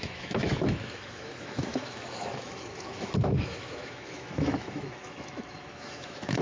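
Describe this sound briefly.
A handful of heavy thumps and clunks, spaced irregularly.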